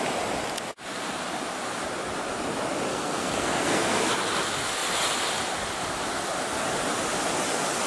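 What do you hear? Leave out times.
Small Sea of Azov waves breaking and washing up a shell-and-pebble beach.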